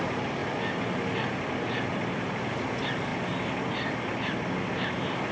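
Fire engine's diesel engine idling with a steady low hum, over a haze of freeway traffic.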